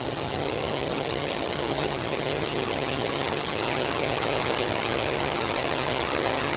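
Water rushing past a moving boat and churning in its white wake, over the steady low drone of the boat's engine.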